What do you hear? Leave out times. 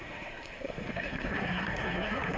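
Scuba diver breathing through a regulator underwater.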